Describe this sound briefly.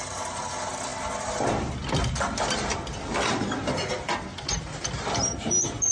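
Chevrolet Impala SS being rolled nose-first up onto a car trailer.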